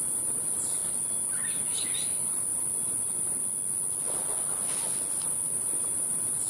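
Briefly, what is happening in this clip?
Steady, high-pitched drone of insects calling in the pine forest.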